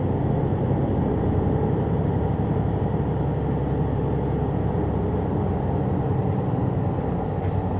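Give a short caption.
Steady engine and road rumble of a moving road vehicle, heard from inside its cabin.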